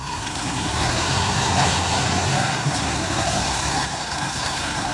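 Sonalika DI 750 diesel tractor engine working under load as it pulls a trolley full of sand through soft sand. The engine note swells during the first second, then holds steady.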